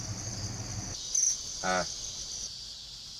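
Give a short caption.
Insects chirping in a steady high-pitched drone.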